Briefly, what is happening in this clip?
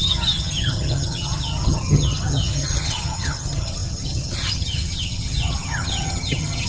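Outdoor birdsong: many short bird chirps and calls, with a rooster crowing.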